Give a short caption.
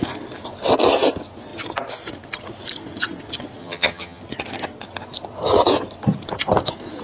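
Close-miked eating sounds: a metal knife scraping marrow out of a sawn section of beef bone, with chewing in between, in irregular short bursts.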